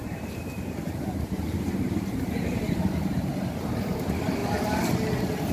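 Motorcycle engine running with a low rumble, slowly getting louder as it comes closer.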